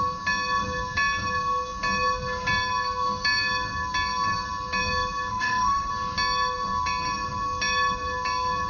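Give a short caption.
Steam locomotive's bell rung steadily, stroke after stroke, its tone ringing on between strokes, over the low rumble of the moving engine.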